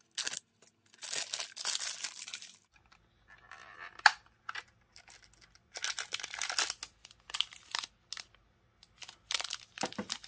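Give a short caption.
Clear plastic bag crinkling and tearing in the hands in several bursts.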